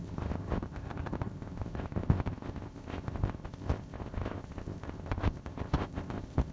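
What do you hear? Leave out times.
Cruiser motorcycle engine running steadily at road speed, with wind buffeting the microphone.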